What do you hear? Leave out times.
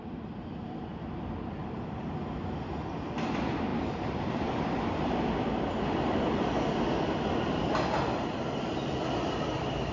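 R160 subway train running on the track.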